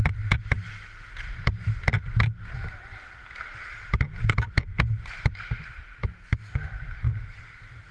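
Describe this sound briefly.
Ice hockey heard from a helmet-mounted camera: skate blades scraping and carving the ice, with many sharp clacks of sticks and puck coming in clusters. A low rumble from the skater's movement sits under it on the helmet microphone.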